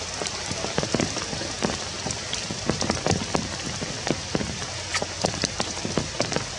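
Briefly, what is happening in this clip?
Steady rain falling on forest foliage, many separate drops heard over a constant hiss.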